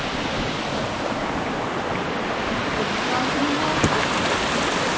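Steady rushing of running water, like a fast stream or beck, with one brief knock about three and a half seconds in.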